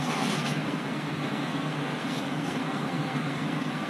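Wet sanding of a primed carbon-fibre frame plate on wet/dry sandpaper: a few faint scrubbing strokes in the first second and again around two and a half seconds, over a steady low hum.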